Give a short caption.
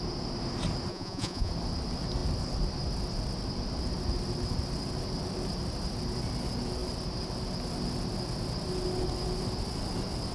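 Steady high-pitched drone of an insect chorus.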